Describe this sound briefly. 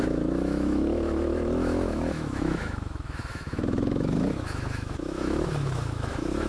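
Kawasaki KLX250S single-cylinder four-stroke engine, revved up and let back down again and again as the throttle is worked.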